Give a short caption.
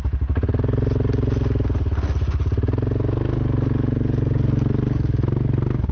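2022 Suzuki KingQuad 750's single-cylinder engine running through an aftermarket HMF Performance series exhaust.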